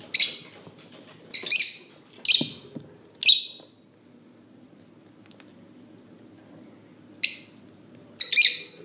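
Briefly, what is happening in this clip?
Pet rat biting into a piece of crisp green bell pepper.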